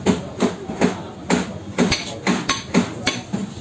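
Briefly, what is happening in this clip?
Butcher's cleaver chopping cow heart on a wooden log chopping block.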